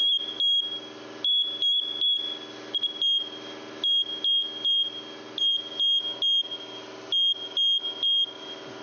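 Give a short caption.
A faulty First Alert smoke detector's piezo horn, powered by a 9-volt battery, sounds a shrill beep over and over. The first beeps are long.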